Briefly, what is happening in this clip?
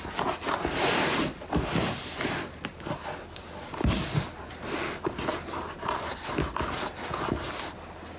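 Wooden spoon working a heavy bread dough in a large plastic mixing bowl: irregular scraping and swishing, with short dull knocks of the spoon against the bowl.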